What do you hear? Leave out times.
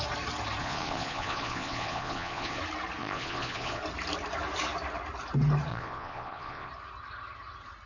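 A few knocks and clatters.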